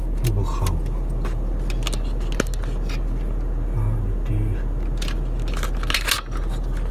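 Steady low hum of a car idling, heard inside the cabin, with a sharp click almost two and a half seconds in and two louder clicks in quick succession near the end.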